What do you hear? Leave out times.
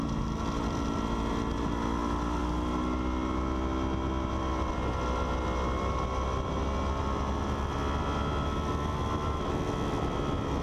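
Motorcycle engine at speed, its revs repeatedly climbing and dropping through gear changes and corners, over heavy wind rush on the onboard microphone.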